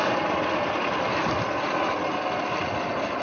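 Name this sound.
electric motorbike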